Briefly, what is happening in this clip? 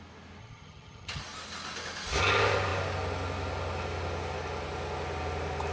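Chevrolet Camaro engine being started.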